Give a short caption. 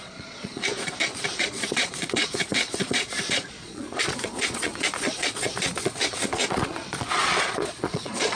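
Fast, even rasping strokes of hand scraping or grating, with a few brief pauses.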